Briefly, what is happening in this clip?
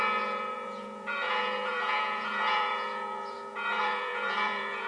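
Greek Orthodox church bells ringing.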